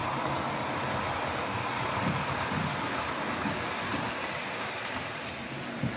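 Model train running on the layout's track: a steady whirring rattle of motor and wheels on the rails, with a few sharp clicks as wheels cross rail joints.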